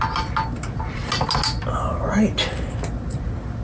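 Irregular sharp clicks and light rattles of plastic cable connectors and wiring being handled inside an open computer tower.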